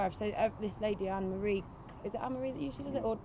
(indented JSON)
{
  "title": "Efford Walk Two: Wild food in Efford - Wild food in Efford",
  "date": "2010-09-24 17:40:00",
  "latitude": "50.39",
  "longitude": "-4.11",
  "altitude": "86",
  "timezone": "Europe/London"
}